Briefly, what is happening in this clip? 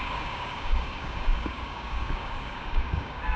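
Traffic passing on a wet city street, heard from a motorcycle, with wind bumping the microphone.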